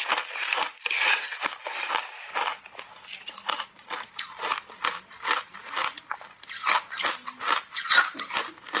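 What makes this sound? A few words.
ice crunching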